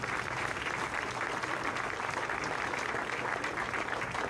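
Crowd applauding steadily, many hands clapping together.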